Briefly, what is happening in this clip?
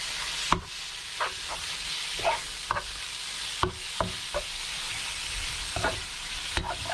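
Beef sizzling in hot oil with garlic and chilli, just added to a non-stick wok and stir-fried. A metal spoon scrapes and knocks against the pan again and again over the steady sizzle.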